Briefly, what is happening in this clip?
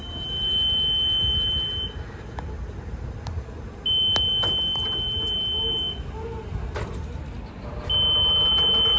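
Warning beeper of a 2016 Haulotte 5533A towable electric boom lift sounding while the boom is swung and lowered.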